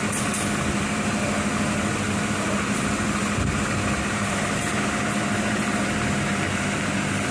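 Pliers clicking as fastening clips are crimped onto wire cage mesh: two clicks close together near the start and a few fainter ones later, with one duller knock a little past the middle. Under them runs a steady hum with a low tone.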